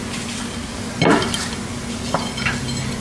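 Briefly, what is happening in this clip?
Scattered clinks and knocks of a ceramic plate and seasoning container being handled while raw chicken is seasoned and turned on the plate, over a steady low hum.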